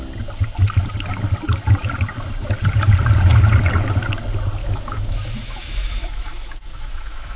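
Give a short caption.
Underwater sound picked up by a camera in its housing.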